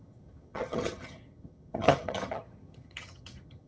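Small cosmetic products being handled and set down: two bursts of rustling clatter about one and two seconds in, the second the louder, then a few light clicks near the end.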